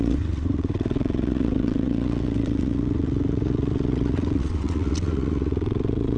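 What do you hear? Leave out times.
Off-road vehicle engine running at a fairly steady speed while riding over rough ground, with a few brief knocks and rattles.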